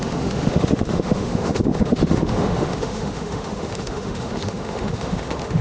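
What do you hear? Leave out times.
Skateboard wheels rolling over a paved path and brick paving: a continuous rumble with rapid clattering clicks.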